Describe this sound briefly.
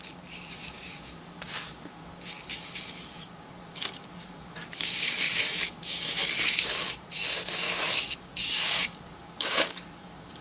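Dry coloured craft sand poured from a plastic tub and spread over a sticky sand-art sheet with a plastic spoon, hissing and rustling in irregular bursts.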